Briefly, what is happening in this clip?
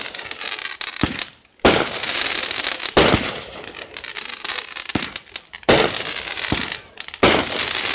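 Aerial fireworks going off in quick succession.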